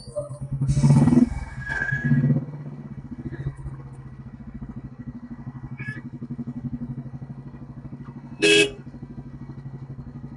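Royal Enfield Bullet's single-cylinder engine running at low speed in traffic, with an even pulsing beat. It swells louder for about a second and a half near the start, and a short vehicle horn blast sounds about eight seconds in.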